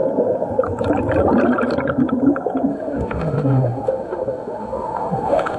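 Scuba diver's exhaled air bubbles gurgling and rushing past an underwater camera, a continuous muffled bubbling heard through the water.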